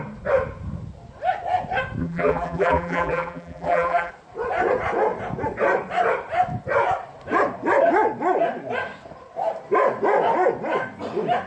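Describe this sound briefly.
Dogs barking over and over, short barks coming in quick runs with brief pauses between them.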